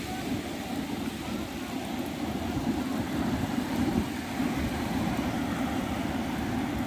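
Sea surf washing in over flat sand: a steady, rushing wash with no distinct breaks.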